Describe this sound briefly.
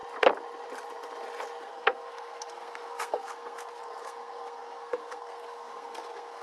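A steady machine-like hum with scattered clicks and knocks and a few brief rustling stretches.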